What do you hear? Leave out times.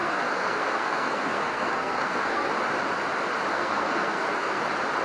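Shallow, rocky river babbling steadily as it flows over stones, an even, unbroken rush of water.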